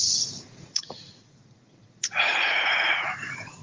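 A speaker's mouth noises in a pause between words: a sharp mouth click about a second in, then another click and a breath lasting about a second that fades away.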